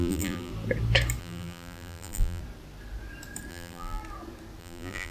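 Scattered clicks of a computer mouse and keyboard: a handful of separate, quiet clicks spaced about a second apart, with a close pair near the end.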